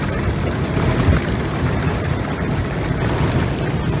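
Steady rush of wind and water with a low rumble, heard from the deck of a moving boat.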